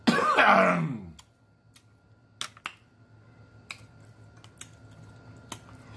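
Mukbang eating sounds: a loud vocal moan falling in pitch about half a second in, then scattered sharp clicks of mussel shells against long fingernails as the meat is picked out, and a short wet slurp near the end.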